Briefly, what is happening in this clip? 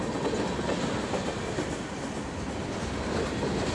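CN freight train's cars rolling past at close range, a long steady rumble of wheels on rail.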